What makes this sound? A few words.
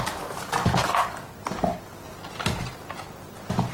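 footsteps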